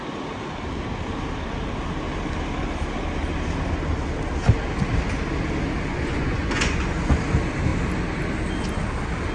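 Busy city avenue ambience: a steady rumble of road traffic passing on a multi-lane street, swelling slightly, with a few knocks and a sharp click about six and a half seconds in.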